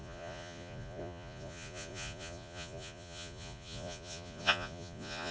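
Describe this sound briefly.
Chef's knife cutting through a seared filet mignon on a ceramic plate: faint sawing and scraping of the blade.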